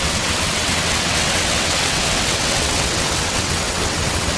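Steady rush of the Reedy River's waterfall, a constant even roar of falling water with no breaks or changes.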